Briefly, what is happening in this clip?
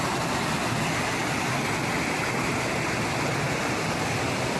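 A small rocky stream running over stones and little cascades: a steady rush of water.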